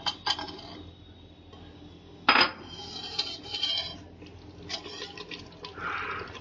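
A metal spatula stirring and knocking against an aluminium pressure cooker, scraping through the wet gravy and green bell pepper strips: a few light clicks, one sharp loud knock about two and a half seconds in, then a stretch of clattering, scraping stirring.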